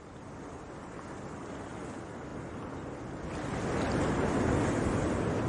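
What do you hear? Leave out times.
Sea waves breaking on the shore.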